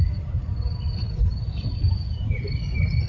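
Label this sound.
insect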